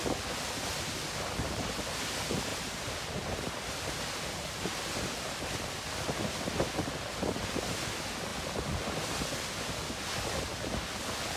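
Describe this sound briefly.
Wind buffeting the microphone in uneven gusts on the deck of a moving boat, over a steady rush of wind and sea water.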